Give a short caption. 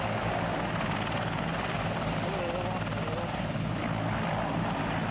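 Sikorsky CH-53G heavy-lift helicopter hovering low and setting down. It gives a loud, steady rotor thrum over the whine of its twin turboshaft engines, with thin high turbine tones.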